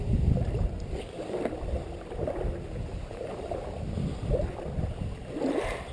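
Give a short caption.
Irregular water sloshing with a low wind rumble on the microphone.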